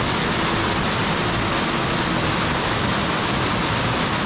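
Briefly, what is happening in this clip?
Steady rush of a nearby waterfall.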